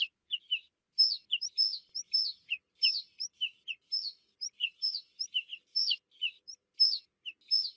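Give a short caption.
Ortolan bunting calling.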